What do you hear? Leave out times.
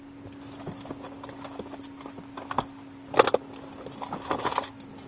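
Scattered faint clicks and rustles of hands handling things in a small plane's cockpit, over a steady low hum.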